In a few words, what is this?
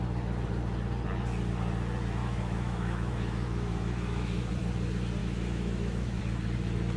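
motorcycle engine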